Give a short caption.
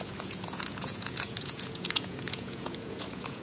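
Twist-wrapped mini Mars bar wrapper crinkling and crackling in irregular, quiet bursts as fingers untwist it and peel it back from the chocolate.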